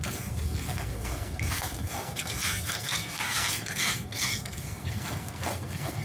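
Irregular scratchy strokes of Sika Cool Coat White being brushed onto a primed surface as the first coat.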